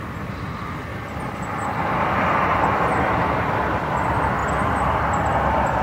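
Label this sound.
engine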